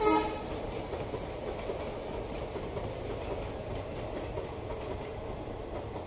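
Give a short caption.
A passenger train rolling past, its wheels giving a steady rumble and clatter on the rails.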